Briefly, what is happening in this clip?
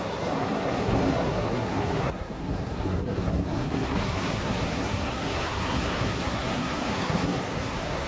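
Ocean surf: waves breaking and washing in, a steady rushing noise, with wind on the microphone.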